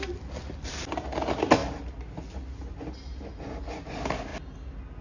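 Close rubbing and handling noise, with a few soft knocks about one and a half to two seconds in.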